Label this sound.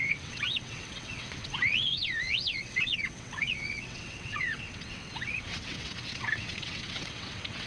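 animal calls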